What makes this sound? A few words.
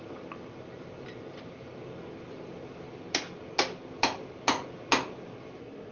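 hammer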